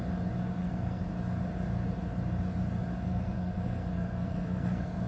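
A steady low hum with a faint hiss, unchanging throughout, like a running appliance or fan.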